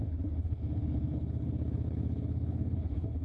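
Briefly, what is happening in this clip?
Cruiser motorcycle's V-twin engine running steadily under way.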